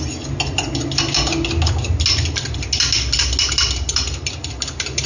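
A fork whisking a raw egg in a glass bowl, clicking rapidly against the glass in quick runs.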